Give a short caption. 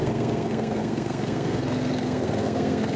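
Motorcycle engine running steadily at low road speed, loud and close, heard from the rider's seat.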